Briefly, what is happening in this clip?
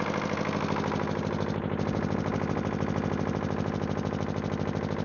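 Lister HA 19 hp air-cooled diesel engine of a mobile generator set running steadily at constant speed, with a fast, even diesel knock.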